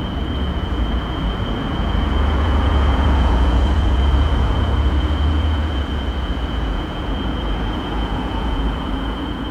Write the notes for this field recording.
The arch into Ritterhof is closed by very impressive iron barred gates. One can only stand and look through while the traffic behind speeds past. An alarm rings forever. Two magpies fly over in silence.